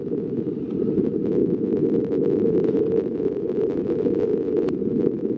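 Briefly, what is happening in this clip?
Wind rushing over a camera microphone on a paraglider in flight: a steady, low rushing noise.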